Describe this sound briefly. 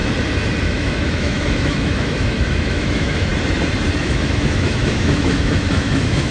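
CSX intermodal freight train's container cars rolling past on the rails: a steady, unbroken rumble, heaviest in the low end, with faint steady high tones above it.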